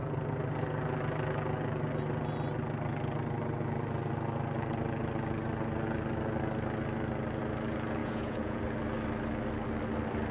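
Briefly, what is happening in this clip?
Emergency medical helicopter flying overhead, its rotor beating in an even rhythm over the steady drone of the engine.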